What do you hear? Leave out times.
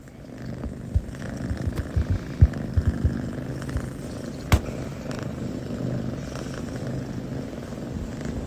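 Cats purring.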